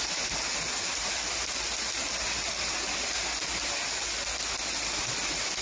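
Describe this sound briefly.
Shallow stream running over its bed, a steady rushing, with a few sharp clicks scattered over it.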